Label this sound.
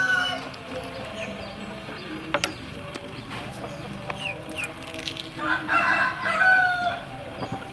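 rooster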